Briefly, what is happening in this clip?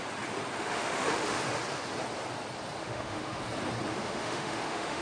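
Sea waves washing over and around shoreline rocks.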